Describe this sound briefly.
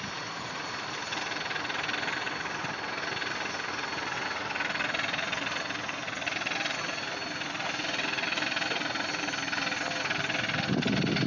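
1907 Avery 18 hp undermounted steam traction engine working under load pulling a plow, its exhaust chuffing at a distance.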